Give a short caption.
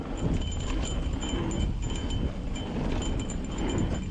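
Nukeproof Giga mountain bike descending a dirt trail at speed: steady rumble of tyres and wind with knocks and rattles over bumps, and a small bell jingling on and off.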